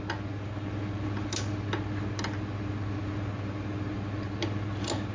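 A handful of light metallic clicks from a small ignition wrench working the lock nuts on a planer's cutter head, over a steady low hum.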